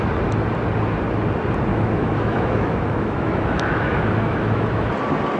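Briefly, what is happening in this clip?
Steady city traffic noise: a continuous rumble with a low engine-like hum.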